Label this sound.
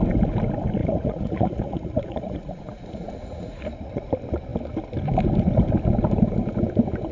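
scuba bubbles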